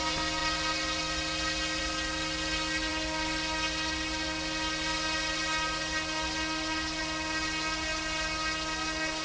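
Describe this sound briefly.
Motor whine and rotor buzz of a small electric RC scale UH-60 Black Hawk helicopter (YXZNRC F09-S) in flight: a steady high whine made of many stacked tones.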